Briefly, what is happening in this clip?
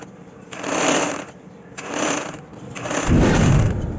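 Nissan sewing machine stitching slowly.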